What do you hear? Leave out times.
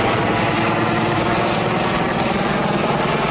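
Sikorsky S-76 twin-turbine helicopter flying past, a loud steady drone of several held tones.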